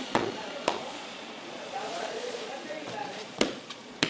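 Bread dough being kneaded by hand and slapped down onto a floured counter: three sharp slaps, one about a third of a second in, another about a second in, and one near the end. The dough is being worked to develop its gluten and is nearly fully kneaded.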